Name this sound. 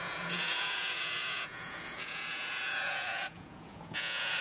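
parrot chick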